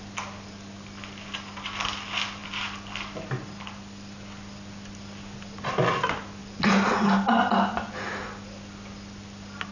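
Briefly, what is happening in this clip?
Light knocks and clatter as kittens scramble among wooden chair legs and rails on a tiled floor.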